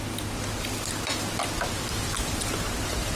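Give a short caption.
Irregular clicks and smacks of people eating by hand.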